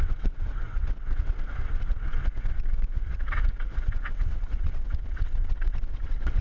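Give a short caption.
Mountain bike riding fast down a rough dirt-and-gravel trail, heard from a camera mounted on the rider: a continuous rumble of tyres and rattling frame over the rough surface, full of small knocks. Past the two-thirds mark the rumble drops back to an uneven, pulsing rattle.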